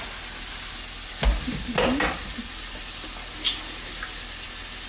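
Eggs being cracked on a bowl: a soft knock about one and a half seconds in, then two sharp cracks in quick succession about two seconds in, and a light click a little later, over a steady faint hiss.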